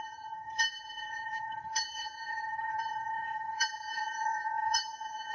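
Old locomotive bell on a post, rung by pulling its rope: five clanging strokes, each ringing on into the next, with a longer gap near the middle.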